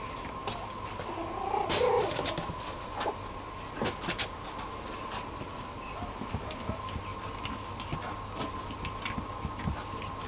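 Five-week-old black-and-tan Griffon puppies at play: one gives a short squeal about one and a half seconds in, with scattered light taps and scuffles as they tumble about.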